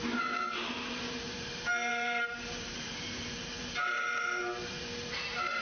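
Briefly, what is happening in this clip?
HITECO spindle of a 5-axis CNC router running at high speed while a thin bit carves a wooden sculpture: a steady high-pitched whine over a hiss.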